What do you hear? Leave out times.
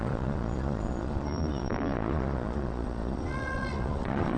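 Aerial firework shells bursting overhead.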